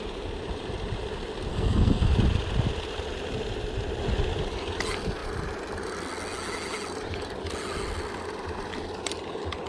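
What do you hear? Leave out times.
Paddlewheel pond aerators running, a steady motor hum over the churning of water.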